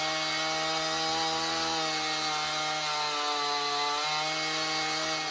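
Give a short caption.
Stihl MS 271 two-stroke chainsaw running at high revs as it cuts into a wooden log.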